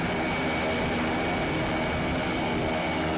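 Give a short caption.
Embraer T-27 Tucano turboprops taxiing, their engines running loud and steady: a propeller drone with a steady high turbine whine.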